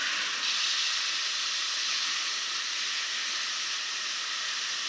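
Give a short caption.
Floodwater in an overflowing creek rushing and churning white against a metal pipe laid across the current: a steady rush of water.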